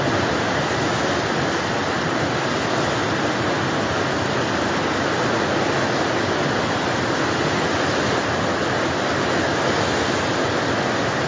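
River in high flood: a steady, unbroken rush of fast-running floodwater.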